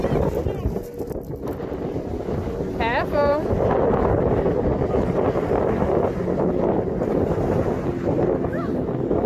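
Wind buffeting the microphone in gusts, heavier from about three and a half seconds in, with a short high-pitched voice cry just before.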